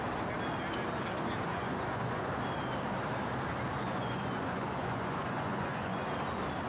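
Steady open-air background noise, with faint short falling chirps of a bird repeating about once a second.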